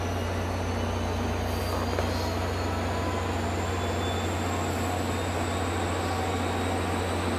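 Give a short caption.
Passenger train passing: the diesel locomotive gives a steady low hum under thin whines that slowly rise in pitch.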